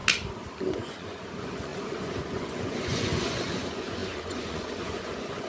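Soft rushing, wind-like noise of a phone's microphone being handled and moved, with a single click near the start and the rushing swelling briefly around the middle.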